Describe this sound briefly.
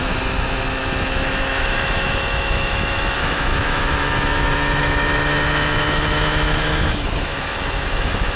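Car engine and tyre noise heard from inside the cabin.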